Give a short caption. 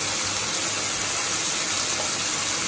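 Chicken pieces sizzling in a hot nonstick wok, a steady hiss.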